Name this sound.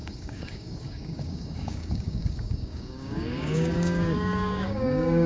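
cattle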